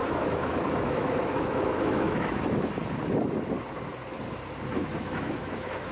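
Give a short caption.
Sport-fishing boat under way while trolling: a steady engine drone mixed with the rush of water along the hull.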